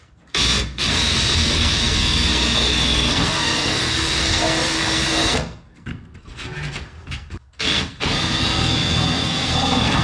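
Cordless drill boring holes through a plywood panel, running in two spells with a steady whine. The first lasts about five seconds and the second starts near the end, with a few light knocks between them.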